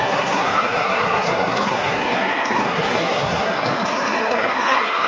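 Basketball game sounds: the ball bouncing on the court amid a steady, loud din of crowd voices.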